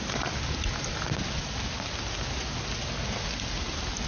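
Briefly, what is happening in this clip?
Steady rain falling in a forest, with many single louder drops landing close by as sharp ticks scattered through the patter.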